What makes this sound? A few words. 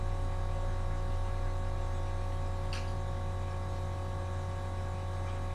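hum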